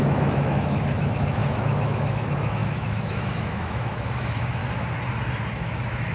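A steady low machine hum that drifts slightly quieter, with a brief run of faint rapid ticking about one and a half to three and a half seconds in and scattered faint high chirps above it.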